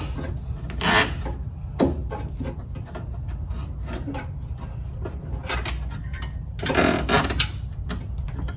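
Plastic zip ties being fed through and ratcheted, a run of small clicks, with a few louder scrapes and rustles from hands working at the bumper and headlight, over a steady low rumble.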